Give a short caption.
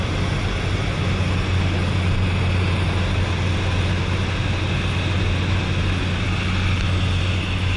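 de Havilland DHC-3 Otter turboprop engine and propeller droning steadily in flight, heard from inside the cabin as a low hum under a wash of rushing noise.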